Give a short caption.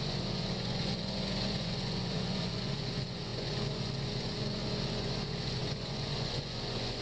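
Side-by-side UTV's engine running steadily while driving along a rough dirt trail, heard from the driver's seat of the open cab.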